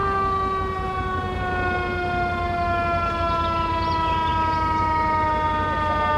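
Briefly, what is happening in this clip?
Siren of a 1999 International 4800/Pierce Hawk wildland fire engine responding to a call.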